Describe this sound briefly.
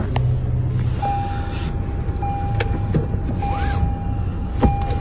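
Inside the cab of a 2022 Toyota Tundra pulling away while towing a car on a dolly: a steady low rumble of engine and road noise.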